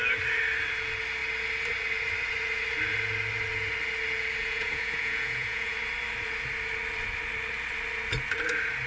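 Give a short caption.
Footsteps on pavement over the steady hum of an idling flatbed tow truck, with metal tow chains clinking and clanking as they are pulled from the truck's toolbox.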